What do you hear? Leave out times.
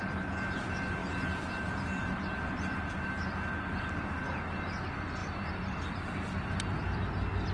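A diesel locomotive's engine running steadily as it slowly pushes a rake of passenger carriages through yard points and curves, with a steady high-pitched whine over the low engine hum and scattered light clicks of wheels on the rails.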